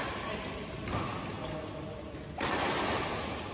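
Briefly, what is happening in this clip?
Badminton rackets striking a shuttlecock in a rally.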